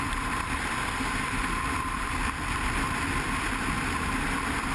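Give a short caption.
Motorcycle riding noise at highway speed.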